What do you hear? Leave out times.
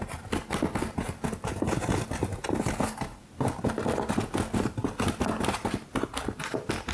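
Small wooden chess pieces being handled close to the microphone: many quick clicks and knocks of wood against wood and soft taps on a felt-lined wooden box.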